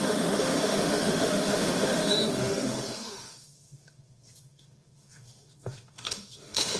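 Vevor 7.4-quart stand mixer running with its wire whisk, whipping heavy cream with powdered sugar: a steady motor whine that starts abruptly, then winds down in falling pitch as it is switched off, fading out about three seconds in. A few short knocks near the end.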